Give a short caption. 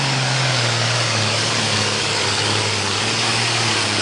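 A John Deere hot farm pulling tractor's 466-cubic-inch diesel running flat out as it drags the weight-transfer sled.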